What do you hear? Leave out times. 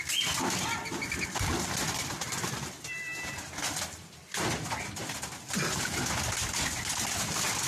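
Ringneck doves fluttering and flapping their wings in an aviary, with a rush of many quick wingbeats.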